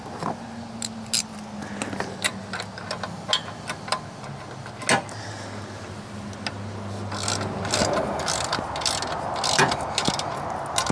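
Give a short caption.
Irregular light metal clicks and clinks of a socket wrench and steel hardware being worked on a tractor's front-end loader bracket while a mounting pin is moved. A few sharper clinks stand out.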